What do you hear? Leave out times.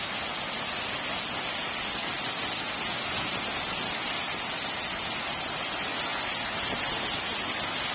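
Large waterfall pouring steadily: a constant, even rush of falling water and spray.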